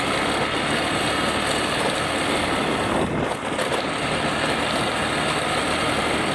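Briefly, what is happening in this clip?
150cc scooter under way at a steady cruise of about 40 km/h: the engine runs evenly beneath a steady rush of wind and road noise.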